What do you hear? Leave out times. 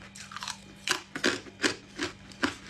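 Hard clear ice being crunched between the teeth close to the microphone.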